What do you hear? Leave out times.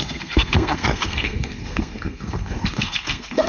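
F1B cockapoo puppies panting while their claws click and scrabble quickly on a hardwood floor as they run and jump up.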